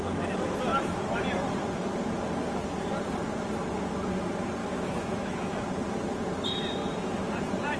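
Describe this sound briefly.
Outdoor five-a-side football match ambience.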